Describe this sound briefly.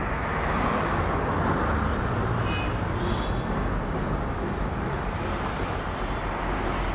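Steady rumbling rush of a moving train, heard from inside the coach, with no clear rhythm.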